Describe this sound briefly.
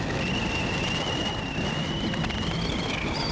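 Steady rush of wind and road noise from a moving car, picked up by a camera held out of the car window.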